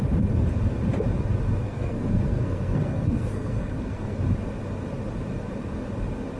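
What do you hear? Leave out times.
Car rolling slowly over rutted packed snow and slush on Continental TS860 winter tyres, heard from inside the cabin: a steady low rumble of road and engine noise with irregular thumps.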